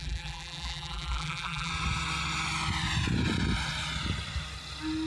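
Electric 550-size RC helicopter (XL Power 550) flying by, its motor and rotor whining; the pitch dips and rises again as it passes closest. A burst of low rumble about three seconds in is the loudest part.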